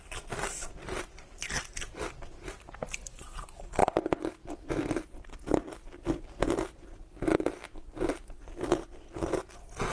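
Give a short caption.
Frozen food chunks being bitten and chewed close to a clip-on microphone.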